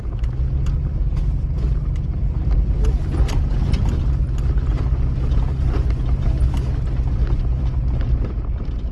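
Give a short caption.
Vehicle engine and drivetrain droning low inside the cab while driving a rough dirt track, the pitch stepping down and up a few times with changes of speed. Frequent short knocks and rattles from the bumpy ground come through.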